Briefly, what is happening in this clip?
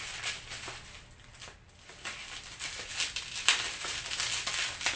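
Clear plastic wrapping on a boxed microphone crinkling and rustling in irregular crackles as it is pulled open and handled.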